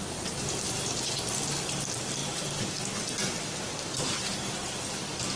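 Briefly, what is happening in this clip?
Zeera papri dough rounds deep-frying in hot oil in a metal karahi, a steady sizzle. A wire skimmer clinks and scrapes against the pan now and then.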